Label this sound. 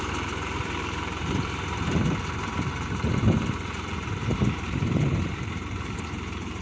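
tractor engine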